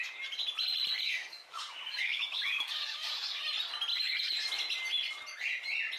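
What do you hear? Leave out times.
A dense chorus of many small birds chirping and calling at once.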